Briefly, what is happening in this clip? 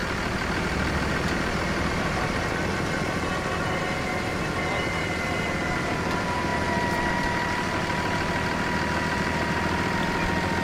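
Truck engines running steadily under load during a rope pull to free a pickup stuck in lake mud.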